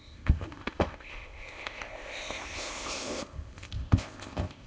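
Wrapped presents being handled: wrapping paper rustling and sliding, with a few soft knocks about half a second in, a second in and near four seconds.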